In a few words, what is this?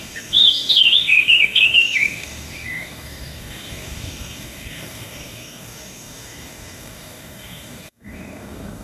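bird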